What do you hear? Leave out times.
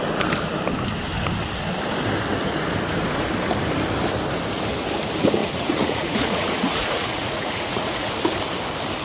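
Pond paddlewheel aerator churning and splashing the water, a steady rushing.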